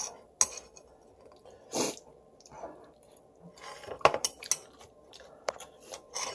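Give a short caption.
Chopsticks clicking and scraping against a ceramic plate while someone eats noodles, in scattered clusters of sharp clinks with quieter chewing between them.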